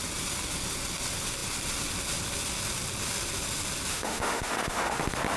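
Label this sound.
firecracker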